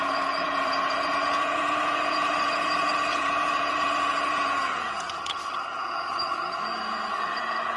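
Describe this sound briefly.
Drive of an RC O&K L25 wheel loader model running steadily under load as the loaded bucket is pushed into a pile of soil.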